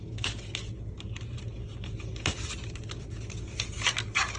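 Hands handling and rustling stiff cardstock, with two sharp clicks about two seconds apart, the first about half a second in. The rustling gets busier near the end.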